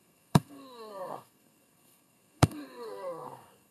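Sledgehammer striking a rotten log twice, about two seconds apart. Each blow is followed by a pitched tone that slides down over about a second.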